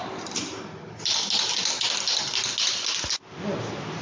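Aerosol can of penetrant-testing developer being shaken, its mixing ball rattling in a quick run of sharp clicks for about two seconds, then stopping abruptly. A couple of single clicks come just before.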